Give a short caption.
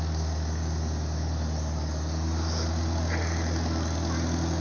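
Farm tractor engine running steadily at a low idle.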